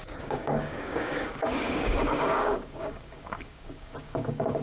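Handling noise from a small plastic housing with a circuit board inside being moved about and set on a tabletop. A couple of light clicks come early, then a rubbing scrape of about a second in the middle, then a few faint ticks.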